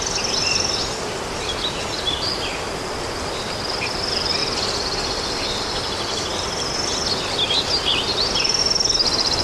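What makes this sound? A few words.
birds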